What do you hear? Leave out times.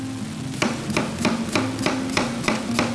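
Kitchen knife chopping onion on a cutting board, mincing it finely.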